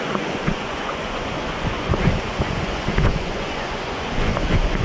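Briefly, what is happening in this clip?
Shallow mountain creek rushing steadily over rocks.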